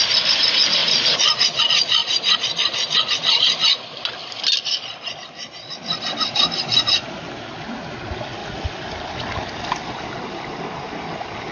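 A knife blade rubbed quickly back and forth on a wet river stone to sharpen it, in rapid rasping strokes that stop about six to seven seconds in. After that, only the steady rush of the river's flowing water.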